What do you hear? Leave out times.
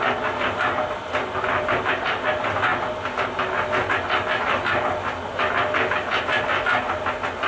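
Small electric cement mixer switched on and running, its turning drum giving a fast, steady clatter over a constant tone.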